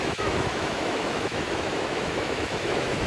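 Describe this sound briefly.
Steady, even wash of ocean surf breaking along a sandy beach, with a few faint short high chirps now and then.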